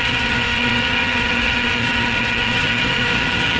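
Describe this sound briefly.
Small radio-controlled airplane's motor and propeller whining at a steady pitch, with wind rushing over the onboard camera's microphone.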